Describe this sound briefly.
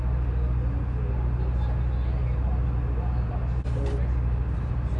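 Tour boat's engine running with a steady low hum, under faint chatter of other passengers.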